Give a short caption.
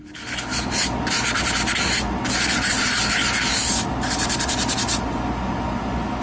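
Hand sanding of a cast eco resin (ResinCrete) terrazzo candle holder: rapid rasping strokes of abrasive across the hard cast surface.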